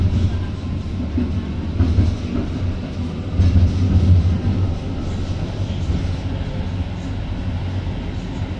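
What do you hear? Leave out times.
Interior running noise of a Konstal 805Na tram in motion: a steady low hum and rumble from the motors and wheels, with occasional faint knocks from the wheels on the track.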